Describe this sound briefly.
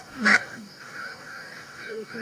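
Canada geese honking: a flock's continuous distant chatter.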